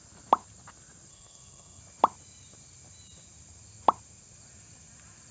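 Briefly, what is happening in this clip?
Steady high-pitched drone of insects such as crickets.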